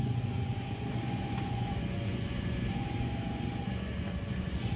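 Level-crossing warning alarm sounding in long, evenly spaced beeps, each about a second long. Under it is the low rumble of idling motorcycles and cars queued at the crossing.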